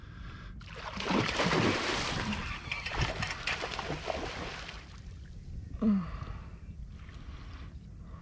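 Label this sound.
fish splash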